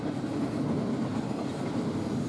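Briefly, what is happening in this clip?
Double-stack intermodal freight train rolling past, a steady rumble of loaded well cars on the rails, with short high-pitched wheel squeals now and then.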